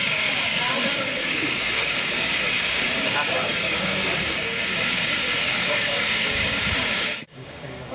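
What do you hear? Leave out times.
LMS Black Five 4-6-0 steam locomotive standing at a platform, steam hissing steadily from the engine.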